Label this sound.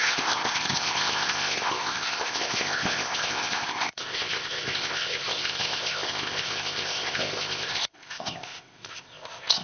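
rooster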